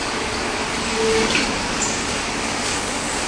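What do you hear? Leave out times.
Plastic injection moulding machine running through its moulding cycle: a steady mechanical drone with a hum that rises in and drops out at times, and a few sharp clunks and hisses.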